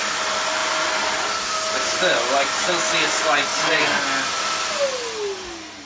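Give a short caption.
Cylinder vacuum cleaner switched on.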